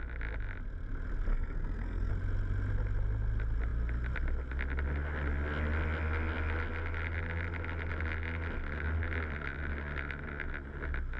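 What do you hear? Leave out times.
Off-road vehicle's engine running at low speed on a rough, rocky dirt track, its pitch stepping up and down a few times. Frequent knocks and rattles come from the jolting over stones.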